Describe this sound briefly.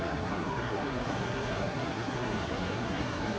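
Steady rushing roar of water in the Niagara gorge, from the river and falls, with a low hum underneath.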